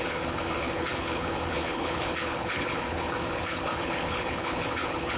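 Audio of an online BMX video playing through an Acer C7 Chromebook's built-in speakers: a steady hum with soft, irregular clicks.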